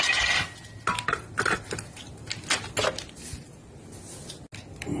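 Metal tools and parts clinking against the stripped Lister SR3 diesel engine, engine not running. A loud clank with a brief ringing tone comes right at the start, followed by a scatter of lighter clicks and taps over the next three seconds.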